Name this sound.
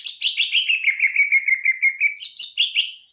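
leafbird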